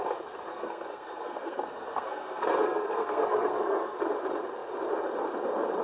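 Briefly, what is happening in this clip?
Thunderstorm noise.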